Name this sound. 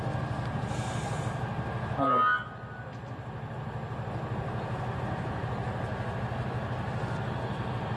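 hum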